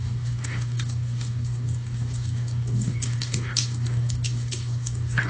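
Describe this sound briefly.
Puppies moving about and playing, making small scattered clicks and rustles over a steady low hum.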